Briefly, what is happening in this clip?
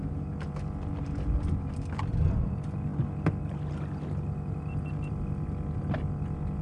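A fishing boat's engine idling with a steady low hum, with a few sharp knocks and clicks from gear on board.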